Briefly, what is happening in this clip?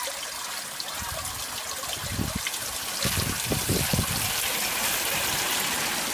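Stormwater running over asphalt and gravel and trickling down into a cast-iron street drain: a steady rushing, splashing flow of water.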